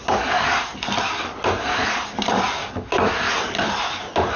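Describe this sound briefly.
Core box plane cutting a half-round groove in a wooden block with short back-and-forth strokes, shaving wood on each pass.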